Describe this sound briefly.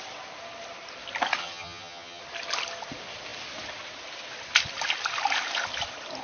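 Shallow muddy water splashing and sloshing irregularly as a person wades and gropes through it by hand.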